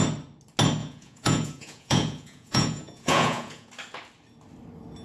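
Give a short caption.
Hammer striking a steel chisel held against a concrete wall, chipping out a hole.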